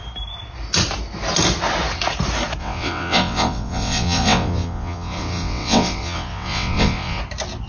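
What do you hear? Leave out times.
Spanners and sockets working on a car's engine mount bolts: scattered sharp metallic clicks and clinks, with a couple of short rasping spells.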